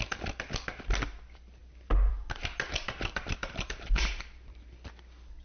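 A tarot deck being shuffled by hand: quick runs of sharp card snaps and clicks, broken by a few dull thumps, dying away about four and a half seconds in.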